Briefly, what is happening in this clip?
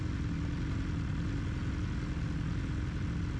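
2022 BMW S 1000 R's inline-four engine running at a steady pitch, with no revving or gear changes.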